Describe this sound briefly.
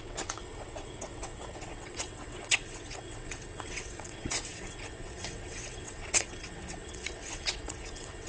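A person chewing and biting a meal of curry and rice eaten by hand, close to the microphone.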